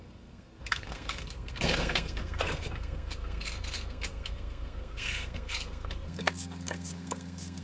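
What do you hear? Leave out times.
Kitchen handling sounds: light clicks and clatter, and a hand vegetable peeler scraping the skin off a carrot in quick strokes.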